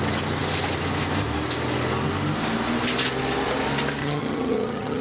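Fire engine's engine running under way, heard from inside the crew cab, climbing steadily in pitch through the second half as the truck accelerates. Sharp rattles and clicks in the cab over the first half.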